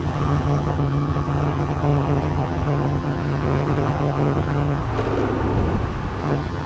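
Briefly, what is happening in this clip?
A motor scooter's small engine running steadily while riding along, heard from the rider's seat.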